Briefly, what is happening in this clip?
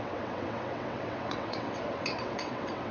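Light clicks and ringing clinks of a wooden spatula and a small ceramic bowl knocking against a nonstick wok while starch solution is poured into simmered chicken stew to thicken the sauce. A couple of single taps come first.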